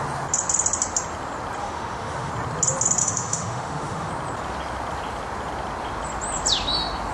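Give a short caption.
Small birds calling over a steady rustle of wind through leaves.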